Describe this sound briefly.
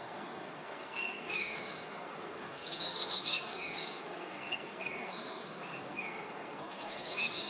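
Birds chirping.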